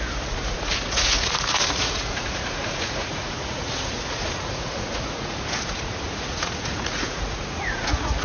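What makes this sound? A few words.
footsteps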